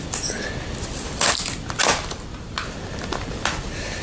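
Seal stickers being peeled off a cardboard retail box by fingers, giving a few short, sharp crackles of paper and cardboard, the clearest about a second and a half and one and a half seconds in.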